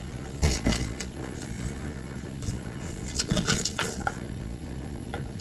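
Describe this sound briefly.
Light plastic clicks and knocks from handling the Opel Adam's sun visor and its vanity mirror cover: a few small clicks, a cluster of knocks as the cover is worked.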